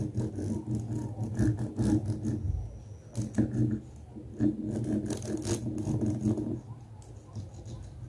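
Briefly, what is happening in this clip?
Green plastic comb scratched close to a microphone.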